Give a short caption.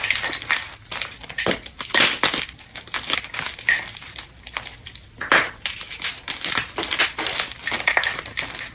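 Blocks of gym chalk being crushed and crumbled by hand, with chunks and powder falling into a bowl of broken chalk. The sound is a run of irregular crunches and crackles.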